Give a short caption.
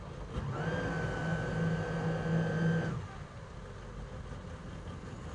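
A boat's engine idling low and steady, given two short bursts of throttle while it is eased in to dock.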